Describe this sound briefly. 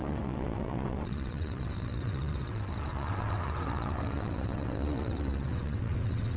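Crickets trilling in a steady, unbroken high chorus at night.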